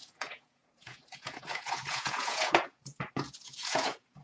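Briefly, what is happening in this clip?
Paper and plastic packaging of a hockey card box being torn open and crinkled as the packs are pulled out. Irregular crackling and tearing in short clusters.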